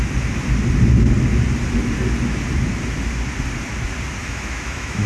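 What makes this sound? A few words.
microphone noise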